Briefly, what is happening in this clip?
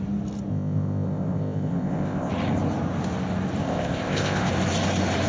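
A 6x6 Dakar rally race truck's engine running hard under load as the truck drives past on dirt, loud and continuous across several shots, with pitch changing in steps.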